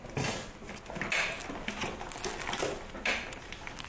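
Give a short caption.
Scattered light clicks and knocks of plastic and rubber parts as a 12 V gel battery is seated in a Kawasaki Ninja 250 Fi's battery tray and its rubber holder is pushed into place.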